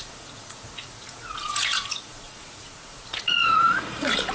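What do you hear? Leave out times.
Small splashes of soapy water in a bathroom sink as a young kitten is washed by hand.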